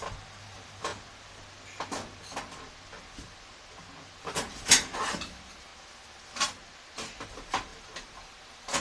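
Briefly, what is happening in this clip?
Irregular clicks, knocks and scrapes of hand work behind a clothes dryer at its metal exhaust vent pipe.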